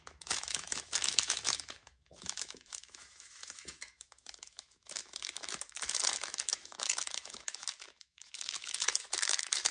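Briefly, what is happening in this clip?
Clear plastic candy bags crinkling and rustling as they are handled, in crackly bursts.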